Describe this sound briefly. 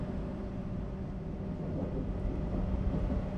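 Comeng electric suburban train from inside the carriage.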